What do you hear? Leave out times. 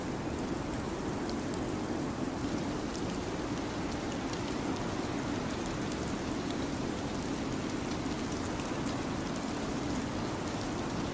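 Steady rain-like hiss of a snowstorm ambience track, with a fuller low band underneath and faint scattered ticks.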